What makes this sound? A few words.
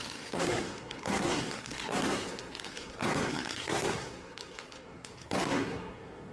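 fireworks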